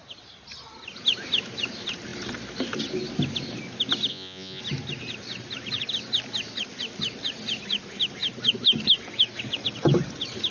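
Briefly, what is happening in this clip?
Ducklings peeping.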